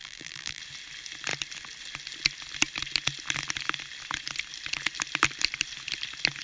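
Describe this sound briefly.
Waterfall water falling onto a GoPro camera: a steady hiss of falling water with dense, irregular taps of drops striking the camera.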